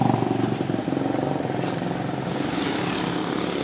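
Motorcycle engine running: a steady, even hum that is loudest at the start and eases off slightly after about half a second.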